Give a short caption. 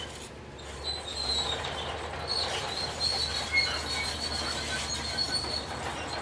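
Heavy earthmoving machinery running.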